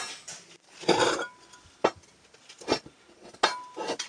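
Parts of a rusty cast-iron Wilton bench vise knocking and clinking against each other and the bench as they are handled and set down. There are about five separate metal knocks, some with a short ring.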